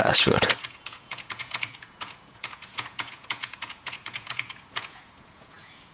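A brief spoken sound at the very start, then a computer keyboard being typed on to enter a password: a long run of quick keystrokes that stops about four and a half seconds in.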